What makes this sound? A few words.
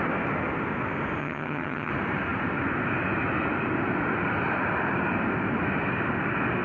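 aircraft engine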